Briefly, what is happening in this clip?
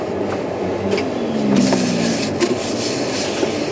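A paper napkin rubbing and rustling across a tabletop as it wipes it, with scattered light clicks and knocks.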